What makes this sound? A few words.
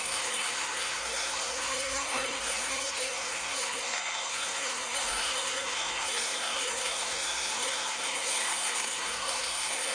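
polisher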